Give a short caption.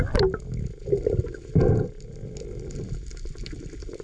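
Muffled underwater water noise heard through a camera's waterproof housing, mostly low in pitch. Irregular knocks and clicks run through it.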